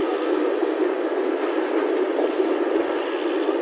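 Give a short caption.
Indian Railways express train running on the rails with a steady rumble and short, thin, high wheel squeals.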